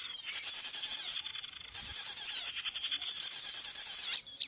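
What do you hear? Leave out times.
Dense, overlapping high-pitched chirping and twittering of many small songbirds, as played in a bird-luring call compilation.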